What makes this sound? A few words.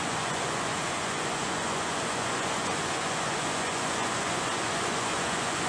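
rain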